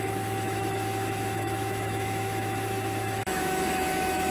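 Refrigeration vacuum pump running with a steady hum and a steady whine. A very brief dropout comes about three and a half seconds in, after which the hum sits slightly lower.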